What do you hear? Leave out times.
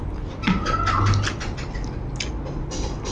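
Close-up mouth sounds of a person eating rice by hand: chewing with irregular wet clicks and smacks.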